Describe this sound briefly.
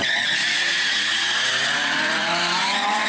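Drag-racing car engine at full throttle, its pitch climbing steadily.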